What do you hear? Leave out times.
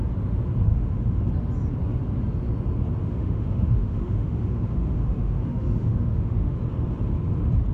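Steady low rumble of a car driving at highway speed, heard from inside the cabin: tyre and engine noise.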